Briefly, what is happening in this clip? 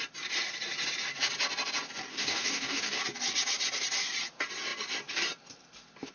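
Steel wool scrubbing rust off the steel cabinet of a Heathkit T-3 signal tracer.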